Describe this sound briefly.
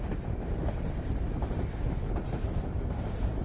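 Steady road rumble and wind noise from a vehicle driving across a bridge, with faint irregular knocks from the deck.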